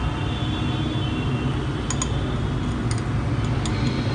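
A few light clicks of a steel spoon against a glass bowl as a potato patty is turned in thin flour batter, over a low steady hum.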